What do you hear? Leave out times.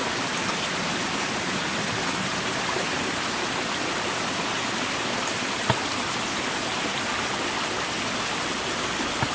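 Small rocky stream running over stones: a steady rush of water.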